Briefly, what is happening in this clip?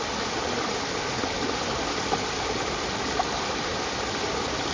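Water rushing steadily over the rocks of a small waterfall cascade and down a shallow stream.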